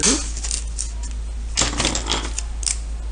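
A single sharp plastic click about halfway through, followed by a brief rustle of handling, as a felt-tip marker is picked up and uncapped. A steady low hum runs underneath.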